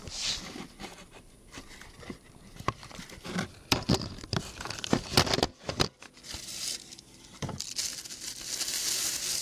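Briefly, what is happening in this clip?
Crinkling and rustling of plastic and paper being handled, with scattered knocks and clicks.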